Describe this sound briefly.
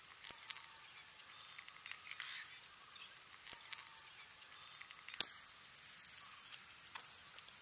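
Outdoor insect chorus, a steady high-pitched chirring with a fast even pulse, with scattered short bird calls and faint ticks.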